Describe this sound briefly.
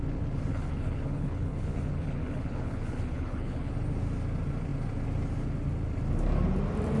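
Volvo B7TL double-decker bus under way, heard from the upper deck: its engine and the vacuum-cleaner-like 'hoover' whine of its cooling fan.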